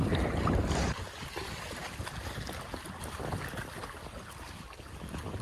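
Small sea waves lapping and washing around a rock in shallow water, with wind rumbling on the microphone, strongest in the first second.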